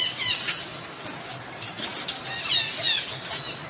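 Macaque squealing: two pairs of short, high calls that slide down in pitch, one pair at the start and another about three seconds in, with a few light clicks between.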